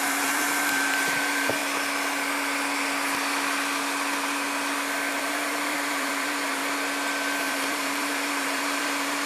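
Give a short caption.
LST600B hand-held plastic extrusion welder running steadily, its hot-air blower giving a constant hum with a high whine.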